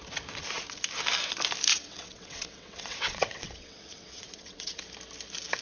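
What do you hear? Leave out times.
Hands crushing and crumbling a powdery, chalk-like block studded with confetti: irregular crunches and soft powdery rustling.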